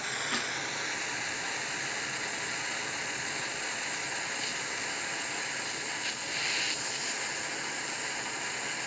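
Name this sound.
blow torch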